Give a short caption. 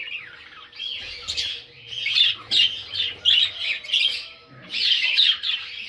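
A flock of budgerigars chattering.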